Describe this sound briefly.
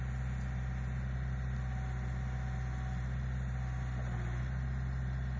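John Deere compact backhoe loader's diesel engine running steadily while the backhoe arm is worked to drag a heavy log.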